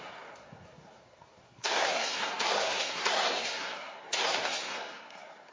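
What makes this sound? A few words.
rifle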